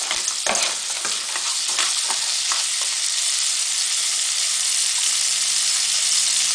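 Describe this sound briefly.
Crab pieces and egg frying in a nonstick pot.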